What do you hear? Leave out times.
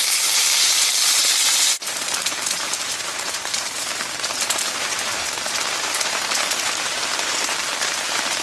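Steady hiss of rain falling.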